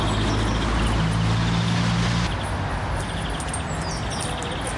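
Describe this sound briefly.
Czechoslovakian Wolfdog puppies galloping and scuffling on a grass lawn, paws thudding.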